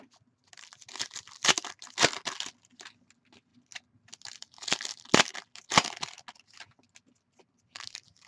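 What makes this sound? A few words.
foil wrapper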